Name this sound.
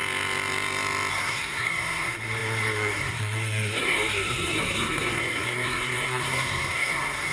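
lawn mower engine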